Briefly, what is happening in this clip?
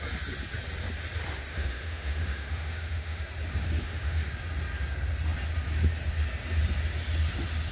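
Coal hopper cars of a freight train rolling past: a steady low rumble with wheel clicks on the rails.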